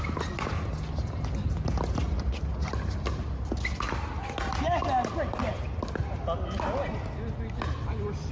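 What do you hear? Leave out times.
Pickleball paddles striking the hollow plastic ball, sharp pops at irregular intervals from this court and the courts around it, mixed with the ball bouncing on the hard court. Players' voices chatter in the background.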